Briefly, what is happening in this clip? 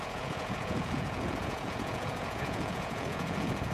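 Diesel engine of a crane truck running steadily at idle, a low rumble.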